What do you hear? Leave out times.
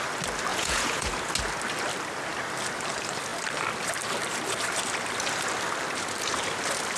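Stones clicking and knocking against each other as rocks are set into a wet-clay wall, about a dozen sharp knocks at irregular moments, some in quick runs of two or three. Underneath runs a steady hiss of small waves.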